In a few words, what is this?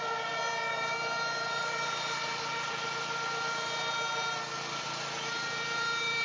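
horn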